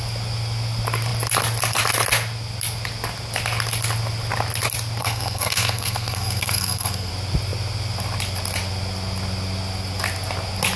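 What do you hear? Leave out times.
A golden retriever chewing and biting a plastic water bottle: irregular clusters of crackling crunches as the thin plastic crumples in its teeth. A steady low hum runs underneath.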